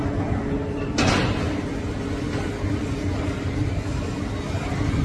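Construction site noise from a high-rise under construction: machinery running steadily, with one sudden loud bang a little over half a second in.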